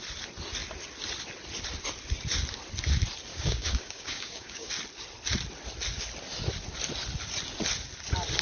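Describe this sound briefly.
Footsteps crunching through dry leaf litter and undergrowth, with brush rustling as people walk single file, and irregular low thumps.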